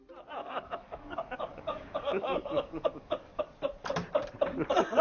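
Several people talking and laughing at once, their voices overlapping into a lively chatter that grows louder toward the end.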